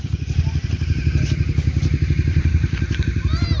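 A small engine running with a rapid, even low putter.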